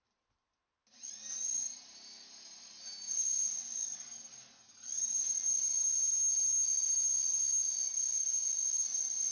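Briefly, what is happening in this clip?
Cordless drill drilling into steel. It gives a steady high whine.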